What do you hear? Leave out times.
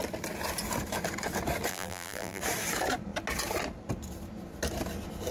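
Cardboard card-game box being handled and opened.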